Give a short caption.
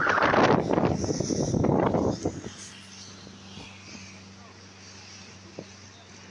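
Motorboat running at speed: a steady low engine drone under wind buffeting the phone's microphone and water rushing past the hull.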